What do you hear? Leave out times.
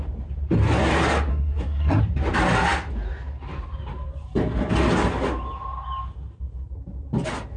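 Young kittens scrabbling and crawling as they try to walk: repeated rustling scratches, about a dozen short bouts, over a low steady hum.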